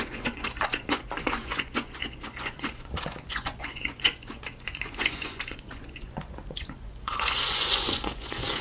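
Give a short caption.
Close-miked chewing and crunching of crispy fried chicken: the batter crackles in quick, irregular bursts as it is bitten and chewed, with louder crunches now and then.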